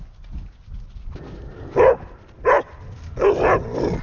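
Border collie barking: three short barks starting about two seconds in, the last one a little longer.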